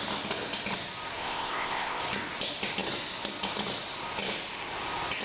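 Electrical arcing on overhead power lines: a loud, continuous crackle with many sharp pops and snaps.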